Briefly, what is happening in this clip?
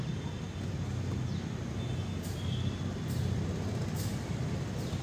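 A steady low rumble with no clear rhythm, with faint high bird chirps and a few brief high ticks over it.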